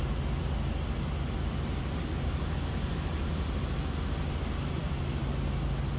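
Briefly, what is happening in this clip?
Steady drone of a helicopter's engine and rotors, heard from inside the cabin, with a strong low hum running under the noise.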